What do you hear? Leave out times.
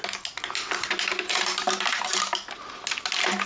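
Plastic crinkling and clicking in rapid, irregular crackles as a toilet wax ring with its plastic sleeve is handled and pressed into place.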